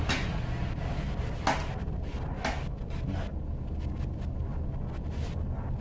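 Hands handling the frame rails and plastic brackets of a CNC foam cutter: a few light knocks and clicks, the loudest about one and a half seconds in, then a run of small ticks and rustles.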